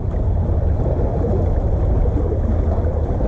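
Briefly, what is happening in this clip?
Wind buffeting the microphone in a steady low rumble, over sea water washing and lapping among the concrete tetrapods of a breakwater.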